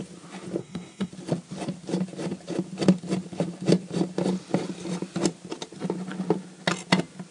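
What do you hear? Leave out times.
Screwdriver working the screws out of the back cover of an LED floodlight housing: a stream of small clicks, ticks and scrapes of metal on metal, with a few sharper clicks as screws and parts are set down or knocked.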